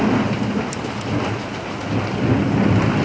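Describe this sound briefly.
Steady rain falling on pavement, with scattered drop ticks.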